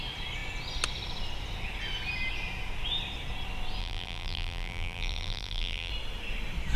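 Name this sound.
wild turkey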